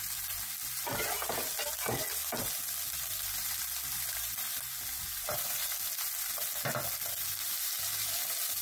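Diced onions and garlic sizzling in hot olive oil in a Ninja Foodi NeverStick nonstick skillet, a steady hiss. Several short scrapes and knocks of a knife and then a wooden spoon against the pan as the garlic is scraped in and the mix is stirred, the sharpest about seven seconds in.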